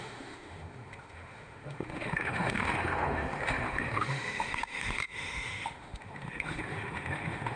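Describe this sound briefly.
Scuba regulator exhalation bubbles.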